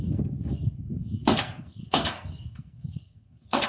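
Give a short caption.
Pneumatic nail gun firing four sharp shots into a wooden cabinet base.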